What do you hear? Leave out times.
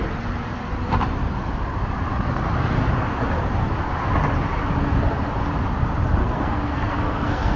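Wind buffeting the microphone of a camera moving along an outdoor path, an irregular low rumble throughout.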